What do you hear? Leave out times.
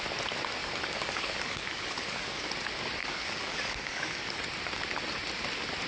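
Steady rain falling, a constant hiss with individual raindrops ticking sharply and irregularly throughout.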